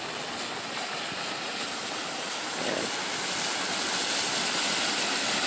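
Steady hiss of vehicle tyres on a rain-soaked road, growing gradually louder as a vehicle approaches.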